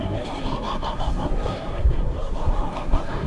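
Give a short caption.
A large flock of snow geese honking: many overlapping calls at once, a continuous din of short yelping honks over a low rumble.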